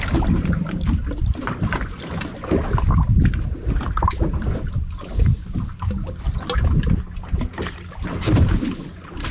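Wind buffeting a GoPro's microphone aboard a fishing boat, coming in uneven gusts of low rumble, with scattered small clicks and knocks.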